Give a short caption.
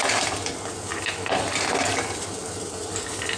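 Soaked chana dal scooped by hand from a plate and dropped into a steel mixer-grinder jar: scattered soft clicks and rattles of the split peas landing on the metal, with rustling of the hands in the grains.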